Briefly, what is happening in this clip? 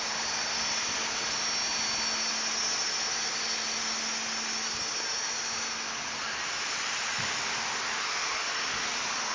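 Steady street traffic noise with cars passing.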